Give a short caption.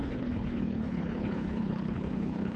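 Briggs & Stratton single-cylinder four-stroke kart engine at race pace, heard close up onboard.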